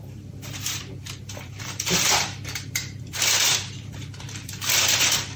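Hands pressing oat cookie dough into thin flat rounds on a baking tray: four short, faint rustling scrapes about a second apart, over a low steady hum.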